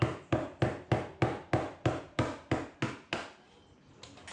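Hand drywall saw cutting through ceiling drywall in quick, even strokes, about three a second, stopping about three and a half seconds in.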